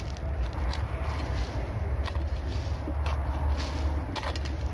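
Four or five sharp knocks spaced irregularly about a second or two apart, over a steady low rumble.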